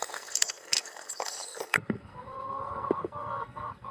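Tap water splashing into a sink, with light metallic clinks as a stainless pressure cooker is handled. About two seconds in this stops abruptly, and a pitched sound starts, pulsing several times a second.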